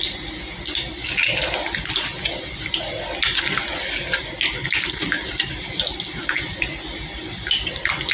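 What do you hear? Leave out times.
A hand squeezing whole tomatoes into tamarind water in a steel bowl gives faint, irregular wet squelches and drips.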